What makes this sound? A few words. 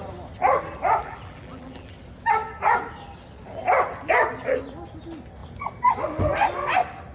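dog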